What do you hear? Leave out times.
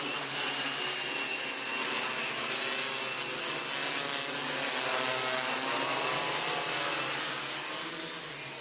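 Droidworx octocopter's eight electric motors and propellers running in flight: a steady high whir with a motor whine that wavers slightly in pitch as the craft climbs, hovers and manoeuvres.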